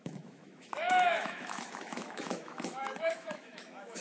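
A football is struck from a free kick with a short thud. About a second later come loud shouts and cheering from players as the goal goes in.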